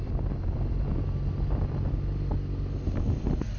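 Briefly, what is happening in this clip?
BMW R1200GS flat-twin (boxer) motorcycle engine running while the bike is ridden at low speed.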